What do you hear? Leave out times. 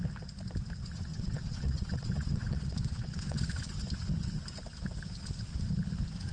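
Ride noise from an action camera on a Canyon Strive enduro mountain bike descending a rough dirt singletrack: a constant low wind-and-vibration rumble with dense rattling clicks and knocks from the bike over stones and ruts.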